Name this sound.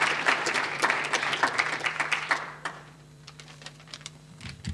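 applause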